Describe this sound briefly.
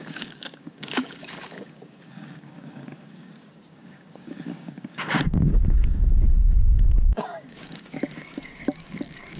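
Spinning reel being cast and cranked in.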